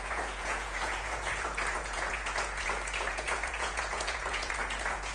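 Audience applauding: many people clapping steadily at the end of a presentation.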